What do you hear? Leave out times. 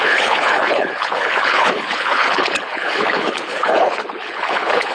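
Kayak paddling: water splashing and rushing off the paddle blades in repeated swells, with occasional sharp clicks.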